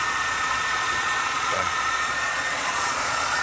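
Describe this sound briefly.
Hand-held hair dryer running steadily, blowing hot air over wet countertop epoxy to move and level it; a steady rush of air with a thin steady whine.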